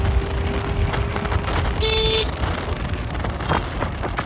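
Wind rush and road rumble from an electric scooter ridden at about 70 km/h, with a short horn toot about half a second long a little over one and a half seconds in.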